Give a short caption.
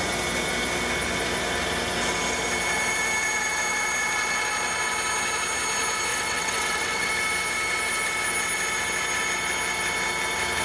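Bandsaw running steadily and cutting through a birch plywood panel, a continuous machine whine with several steady high tones.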